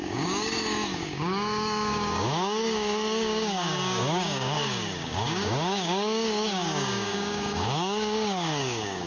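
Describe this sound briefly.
Two-stroke chainsaw engine revved up and down again and again, its pitch rising and falling with each blip of the throttle.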